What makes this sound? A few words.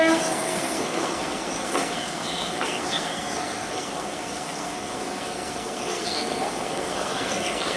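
train horn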